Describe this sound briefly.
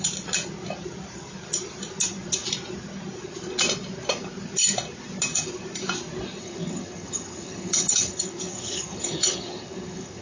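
Allen key working small metal bolts into a metal mounting plate: irregular sharp metallic clicks and ticks as the key turns and knocks against the bolt heads. A faint steady hum lies underneath.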